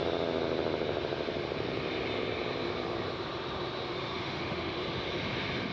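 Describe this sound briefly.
Boeing 747-8F's four GEnx turbofan engines at low thrust as the freighter taxis: a steady jet whine with a high, thin whistle over lower tones that slowly waver up and down.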